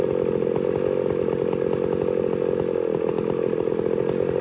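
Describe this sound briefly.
Homelite Super XL-925 82cc two-stroke chainsaw, governor blocked off, running at idle.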